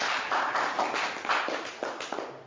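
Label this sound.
applause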